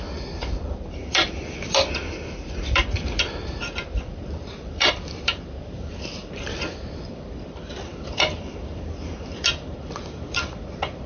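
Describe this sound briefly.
Open-end wrench clicking and scraping against a tractor engine's oil-line fitting as it is fitted and worked to loosen the nut.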